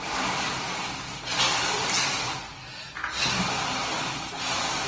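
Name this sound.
breathing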